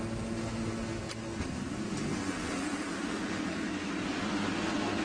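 A full gate of 250cc four-stroke motocross bikes held at steady high revs, then the gate drops about a second in and the engines rev up together as the pack launches and accelerates away, getting louder.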